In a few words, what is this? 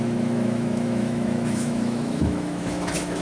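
machine hum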